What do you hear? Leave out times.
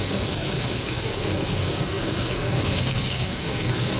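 Water running steadily from a scrub-sink faucet and splashing over a soapy hand and forearm into a stainless steel basin as the arm is rinsed.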